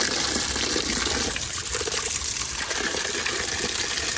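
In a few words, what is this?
water stream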